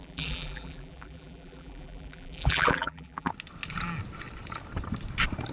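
Seawater sloshing and splashing around the camera at the surface, with one loud, short splash about two and a half seconds in.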